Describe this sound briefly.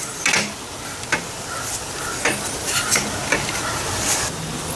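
A loud, steady rushing hiss that starts and stops abruptly.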